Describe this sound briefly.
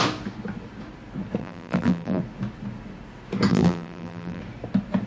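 Cables and plugs being handled: scattered rustles and small plastic clicks.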